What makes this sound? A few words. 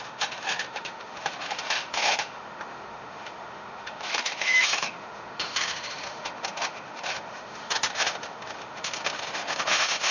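camping gear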